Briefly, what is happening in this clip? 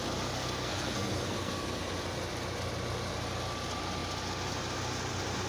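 Tractor-powered wheat thresher running steadily.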